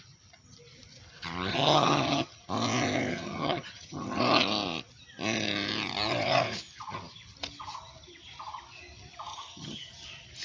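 Dogs growling during a rough play scuffle: four long, loud growls in the first half, then a run of short, fainter sounds.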